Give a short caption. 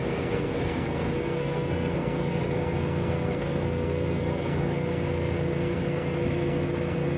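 Diesel railcar running along the line, heard from inside the carriage: a steady engine drone and wheel-on-rail rumble with a constant whine.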